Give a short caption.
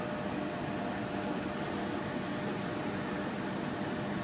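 Snack pellet extrusion line machinery running: a loud, steady mechanical drone with a thin, high, constant whine over it.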